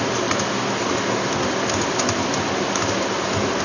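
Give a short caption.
Keystrokes on an Acer laptop keyboard as an email address and password are typed: faint, irregular clicks over a steady background hiss.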